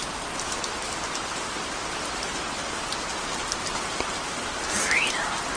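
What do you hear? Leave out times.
Steady hiss of falling rain, a rain ambience bed.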